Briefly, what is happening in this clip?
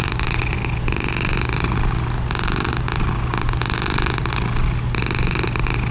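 Domestic cat purring, a steady rumble that swells and eases in a slow rhythm with its breathing.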